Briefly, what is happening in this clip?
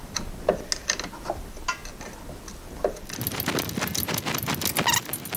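Hand tools working metal shift-linkage parts under a car: scattered metallic clicks, knocks and clanks.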